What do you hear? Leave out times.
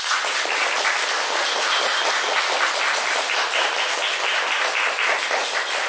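Audience applauding.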